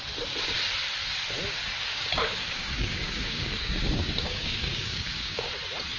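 Food sautéing in hot oil in a cooking pan, a steady sizzling hiss.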